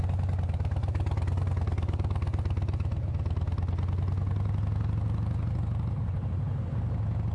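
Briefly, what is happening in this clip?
Harley-Davidson Breakout's V-twin engine running steadily while the motorcycle is ridden.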